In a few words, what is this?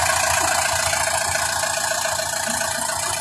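tractor engine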